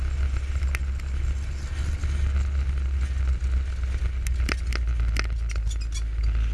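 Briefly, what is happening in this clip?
ATV on the move: a loud, steady low rumble of engine and wind on the microphone.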